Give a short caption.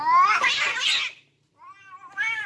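Two domestic cats fighting.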